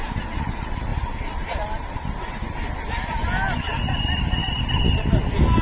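Players' distant shouts and calls across a football pitch over steady low background noise, with a thin, steady high tone about three and a half seconds in that lasts a second and a half.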